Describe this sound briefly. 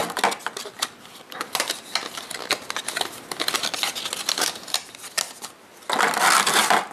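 A toy's blister-card packaging being opened by hand: the stiff clear plastic blister crinkling and crackling and the cardboard backing being pulled and torn, in irregular bouts with short pauses.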